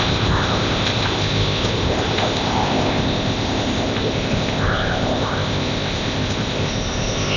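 Steady outdoor background noise with a few faint, short bird calls and a single small click about a second in.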